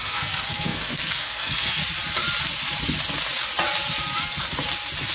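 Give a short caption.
Small potatoes and sliced onion sizzling in olive oil in a frying pan, stirred with a wooden spatula, with occasional knocks of the spatula and vegetables against the pan.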